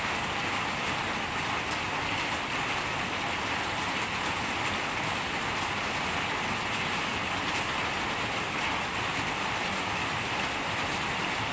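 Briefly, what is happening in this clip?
Steady rain falling, an even hiss that holds at one level without let-up.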